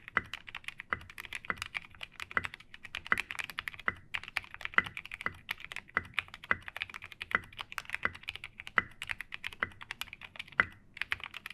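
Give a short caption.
Continuous typing on an MC-76K "Fat Boy" mechanical keyboard with lubed Cherry MX Vintage Black linear switches and SA-profile keycaps, in an aluminium-topped case with no sound dampening.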